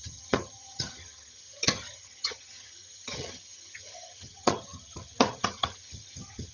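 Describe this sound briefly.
Spatula scraping and tapping against a nonstick frying pan as it stirs and chops up scrambled egg with carrots and mushrooms.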